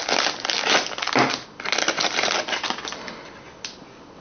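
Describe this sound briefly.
Plastic ration packaging crinkling as it is handled: a small zip-lock bag and the wrapped items inside.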